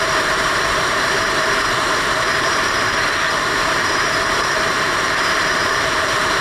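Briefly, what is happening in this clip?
Piaggio Beverly 500 scooter cruising at a steady road speed: a constant rush of wind over a helmet-mounted camera mixed with the single-cylinder engine's drone.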